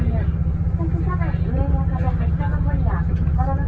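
Diesel railcar running along the line, a loud steady low rumble of engine and wheels heard from on board, with people talking over it throughout.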